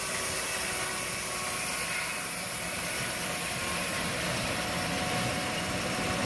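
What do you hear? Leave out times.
Old circular sawmill running: the big saw blade and its drive machinery making a loud, steady mechanical drone.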